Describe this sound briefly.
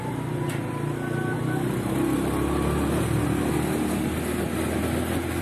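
Motorcycle engine running steadily under load on a steep climb.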